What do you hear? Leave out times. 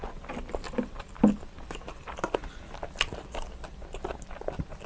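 Close-miked eating of spicy instant black bean noodles with sliced green chilies.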